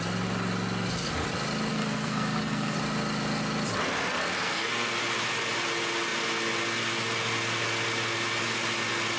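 A John Deere riding lawn mower's engine running steadily just after starting. About three and a half seconds in there is a clunk and the engine's note shifts, with a rushing sound added, as the mower blades are engaged for a test run.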